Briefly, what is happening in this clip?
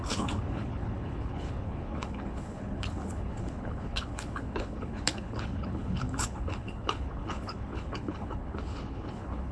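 Close-miked chewing and crunching of crispy fried food, with irregular sharp crackles and mouth clicks scattered through, over a faint steady low hum.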